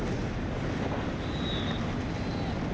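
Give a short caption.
Wind rushing over the onboard microphone and wheels rolling on asphalt as an engineless soapbox car coasts downhill at about 50 to 65 km/h. The noise is loud and steady, with a few brief high squeaks.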